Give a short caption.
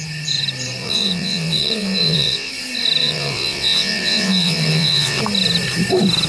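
Lions growling in repeated short, falling moans.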